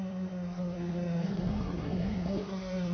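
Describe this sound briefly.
Multirotor drone's propellers humming steadily.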